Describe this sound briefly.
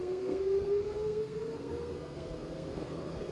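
Meitetsu 6000 series (first batch) electric train accelerating.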